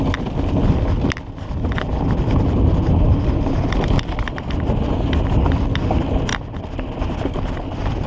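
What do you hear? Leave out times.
A mountain bike riding along a dirt trail.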